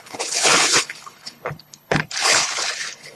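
Clear plastic packaging bag crinkling and rustling in two bursts as it is pulled open and a hoodie is taken out, with a few small clicks in between.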